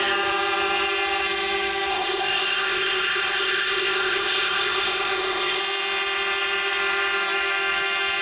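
Small folding quadcopter drone hovering close by, its propellers giving a steady whine that holds one pitch.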